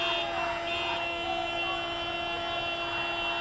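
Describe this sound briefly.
Car horn held down in one long, unbroken blast at a steady pitch, over the voices of a passing crowd.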